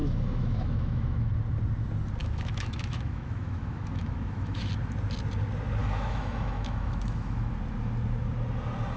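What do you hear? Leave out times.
Mobility scooter's electric drive motor running with a low hum that steps up and down in pitch, over scattered scrapes and knocks.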